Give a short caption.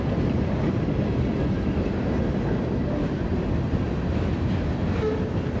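Freight train cars rolling past: a steady rumble of steel wheels on the rails, with scattered light clicks and no break.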